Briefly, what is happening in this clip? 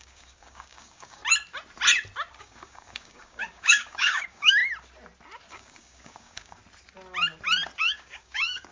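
Young English bulldog puppies whimpering and squealing in short, high, wavering cries that come in bunches with brief lulls between.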